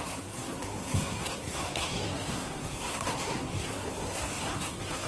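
A hand in a plastic glove squishing and kneading mashed potato and boiled chicken in a glass bowl: soft, irregular squelching over a faint steady hum.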